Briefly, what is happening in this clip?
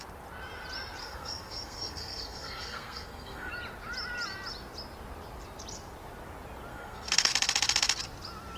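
Small wild birds chirping and calling over a steady low rumble.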